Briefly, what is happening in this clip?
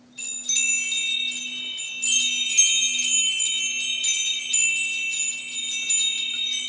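Hanging metal chimes swept by hand.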